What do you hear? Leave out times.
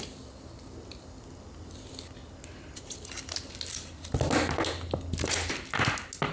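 Kitchen food-preparation sounds.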